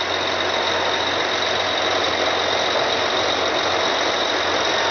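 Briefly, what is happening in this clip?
Drilling rig machinery running during drilling.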